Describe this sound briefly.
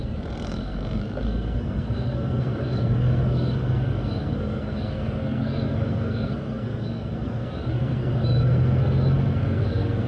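Truck engine running inside the cab while driving, over steady road noise; the engine note swells and eases several times as the truck pulls away and picks up speed.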